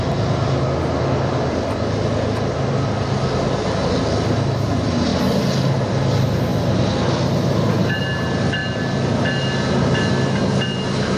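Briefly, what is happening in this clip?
CN 2861, a GE ES44AC diesel-electric locomotive, approaching and passing at the head of a freight train, with the diesel engine's steady drone and the rumble and clatter of wheels on rail.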